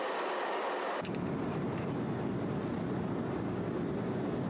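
Loud, steady roar of a jet airliner's cabin in flight, engine and airflow noise. About a second in it changes to a deeper rumble.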